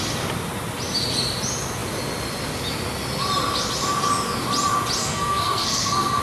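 Small birds chirping: short, high calls, several in quick succession in the second half, over a steady low background hum.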